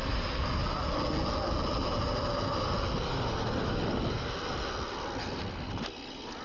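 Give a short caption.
Wind rumbling on the camera microphone, mixed with tyre noise from a mountain bike rolling fast down a paved road.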